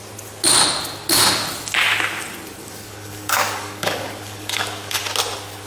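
Hammer striking steel wedges set in the granite block to split it: three sharp, ringing metal-on-metal blows about two-thirds of a second apart, then several lighter taps.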